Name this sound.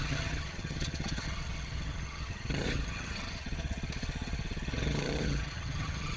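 dirt bike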